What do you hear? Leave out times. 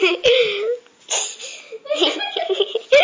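A child laughing hard in high-pitched bursts of giggles.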